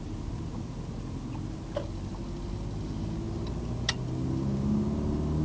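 A car's engine and road rumble while driving, with the engine note rising and growing louder over the second half as the car accelerates. A couple of sharp clicks, the louder one a little past the middle.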